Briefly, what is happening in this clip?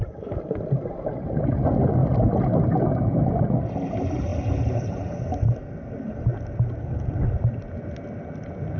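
Muffled underwater sound: a steady low rush of water with gurgling swells and a few sharp clicks.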